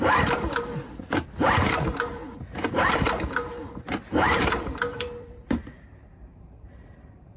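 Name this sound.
generator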